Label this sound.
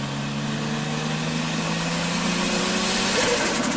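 car engine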